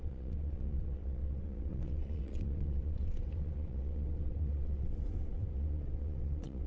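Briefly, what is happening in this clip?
Car interior road noise while driving on a wet, slushy snow-covered road: a steady low rumble of engine and tyres with a faint constant hum.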